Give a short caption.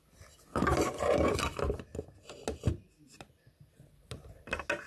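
Handling noise from a phone held against fingers and an arm: skin and fingers rubbing and knocking on the phone near its microphone.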